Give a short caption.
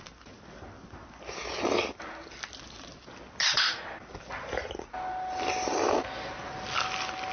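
Close-up eating sounds: breathy sniffs and gasps from the heat of spicy fried chicken.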